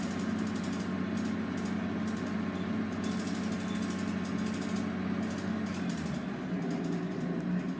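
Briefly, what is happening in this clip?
Scania N113CRB bus's rear-mounted 11-litre six-cylinder diesel heard from inside the passenger cabin, running under way with road noise.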